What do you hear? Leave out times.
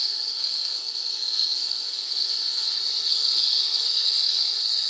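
Water-based spice mixture poured into hot oil with fried onions and tomatoes, setting off a loud, sudden sizzling hiss that keeps going steadily as the stream of liquid continues.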